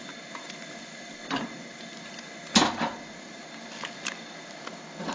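Steady hiss of a Coleman propane camp stove burner with bacon and an egg sizzling in a frying pan. A few light metal clicks and knocks of cooking utensils come through it; the loudest, about halfway through, is a metal spatula being set down on the stove's grate.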